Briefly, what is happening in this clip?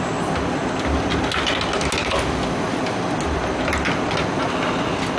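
Small clicks and rattles of hands handling cables and parts inside a computer case.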